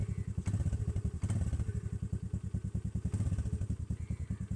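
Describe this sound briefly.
Honda Dio scooter's single-cylinder engine running through its stock Honda silencer.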